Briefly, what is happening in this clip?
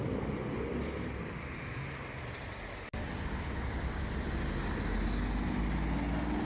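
City street traffic: cars passing on a busy road.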